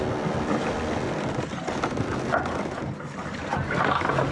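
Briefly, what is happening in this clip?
A junk foresail being lowered: the halyard rope running out and the sail and battens rustling down.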